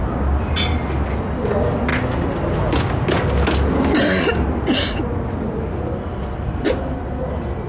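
A woman coughing and gagging over a washbasin: a run of short harsh bursts from about three seconds in, the loudest just past the middle, and one more near the end.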